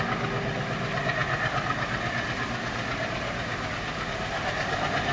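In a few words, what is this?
diesel locomotive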